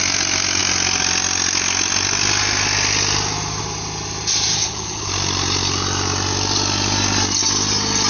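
Diesel engine of an Eicher 551 tractor running steadily while it strains to haul a loaded sand trolley. The engine sound drops off a little about three and a half seconds in and comes back up about a second and a half later. A few short clicks come near the end.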